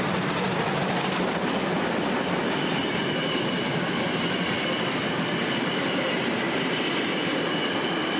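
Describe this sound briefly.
Deutsche Reichsbahn class 50 two-cylinder 2-10-0 steam locomotive working hard close by with a passenger train: loud, dense exhaust noise, with a thin high squeal joining in as the coaches pass.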